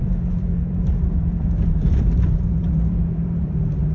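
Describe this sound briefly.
Steady low rumble of a running vehicle with a continuous hum.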